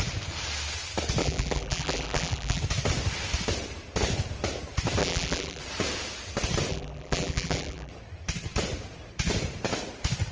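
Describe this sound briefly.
Fireworks display: aerial shells launching and bursting in a rapid, near-continuous series of bangs and crackles.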